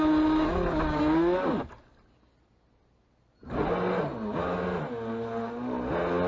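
Cheap RC speedboat's motor heard from on board, a steady whine that wavers and swells in pitch, then slides down and cuts out to dead silence about two seconds in. It comes back about a second and a half later, wavering as the boat turns, and settles into a steady whine again.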